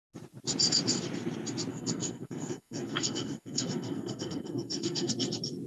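A paintbrush working paint over a ceramic teapot's saucer, making a soft, continuous scratchy rubbing that breaks off briefly twice.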